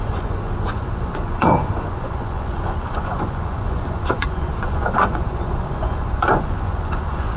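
Plastic grille clips on a 2004 Chevrolet Silverado snapping as the grille is tugged loose: one sharp, loud snap about a second in, then three smaller snaps and a few light clicks.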